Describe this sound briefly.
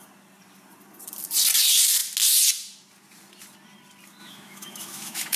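Protective plastic film being peeled off a wicker bill spoiler strip.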